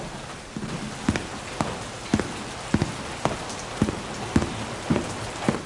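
Steady rain hiss, with a short knock recurring evenly about twice a second through most of it.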